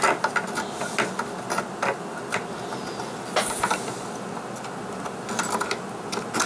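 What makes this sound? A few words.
wire handling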